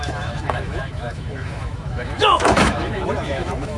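A referee shouting "Go!" about halfway through to start an arm-wrestling bout, the loudest sound, over steady crowd chatter.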